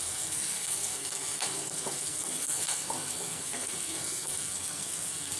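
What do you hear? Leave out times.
Chopped onion sizzling in hot oil in a non-stick kadhai on a medium gas flame, stirred with a wooden spatula: a steady high hiss with a few sharp clicks.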